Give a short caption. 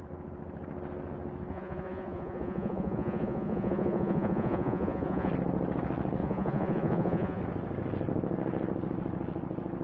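River rapids.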